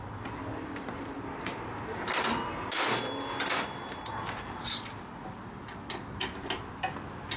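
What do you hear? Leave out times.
Scattered metallic clicks, clinks and knocks of hand tools on a motorcycle's rear axle hardware, in irregular clusters.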